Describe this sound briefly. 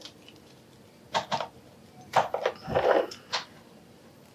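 Small clicks and rustles of a Hasbro Black Series Mandalorian plastic action figure being handled and its joints worked, about ten separate short sounds.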